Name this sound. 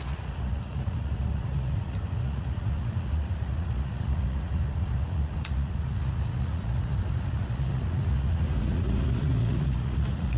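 traffic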